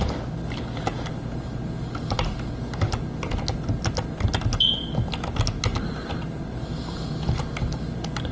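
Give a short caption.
Computer keyboard being typed on: quick, irregular key clicks as short commands are entered, with pauses between bursts.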